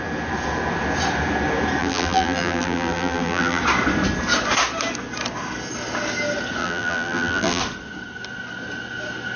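Electric commuter train pulling out of an underground station and picking up speed, heard from inside the car: low running rumble with scattered clicks. A steady high motor whine grows stronger through the second half, and there is a brief loud rush about seven and a half seconds in.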